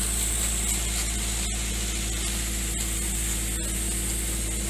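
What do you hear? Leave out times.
Steady low machine hum with a constant deep drone and a few held low tones.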